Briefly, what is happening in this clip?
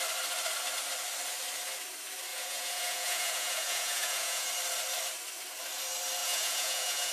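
Benchtop bandsaw running, its blade cutting through a thick wooden block: a steady motor whine under the rasp of the cut.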